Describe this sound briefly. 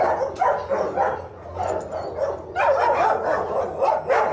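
A dog barking and yipping in quick runs of short calls.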